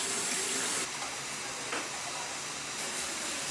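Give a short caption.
Kitchen water sounds: mostly a steady rush of running water from a hose into a steel basin of soybean sprouts being rinsed.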